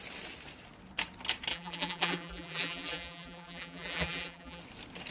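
Plastic snack packets crinkling and rustling as boxes and bags are shifted on a table, with scattered light knocks and a duller thump about three and a half seconds in.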